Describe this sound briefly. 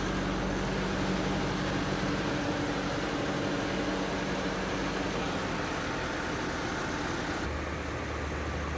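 Diesel engine of an Ajax ARGO 4000 self-loading concrete mixer running steadily.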